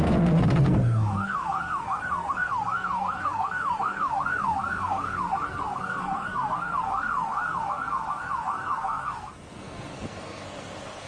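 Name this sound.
siren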